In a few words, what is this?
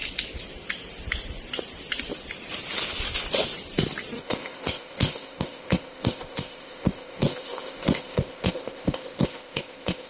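machete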